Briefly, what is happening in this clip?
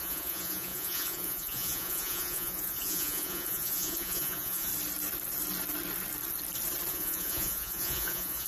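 Water from a kitchen sink's pull-out sprayer running steadily into a stainless steel basin.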